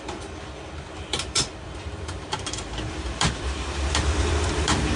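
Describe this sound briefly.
Scattered sharp clicks and taps, about seven in all and unevenly spaced, from hands and a tool handling the plastic and metal parts inside an opened HP LaserJet 1020 Plus laser printer.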